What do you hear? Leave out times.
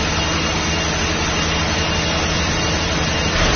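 Neway PM30120MS gantry machining center milling along the edge of a long metal part.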